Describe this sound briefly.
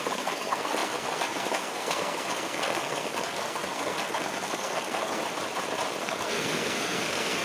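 Heavy rain falling on foliage, ground and standing water, a steady dense hiss.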